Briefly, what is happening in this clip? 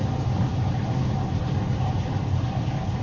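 Loud, steady low mechanical drone, like an engine or motor running, with a faint higher hum over it and no change throughout.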